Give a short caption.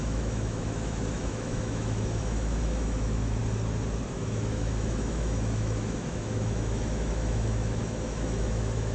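A motor yacht's engines running steadily while it cruises: a loud low drone with a slow, regular throb, under a steady rush of wind and water.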